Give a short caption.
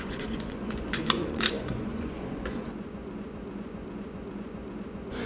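Handling noise from an inhaler's used aluminium foil blister strip and small parts: foil crinkling and light clicks.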